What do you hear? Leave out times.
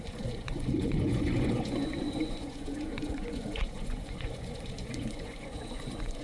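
Underwater scuba breathing heard through the camera.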